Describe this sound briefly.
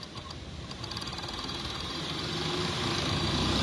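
Jack C3 overlock sewing machine stitching fabric.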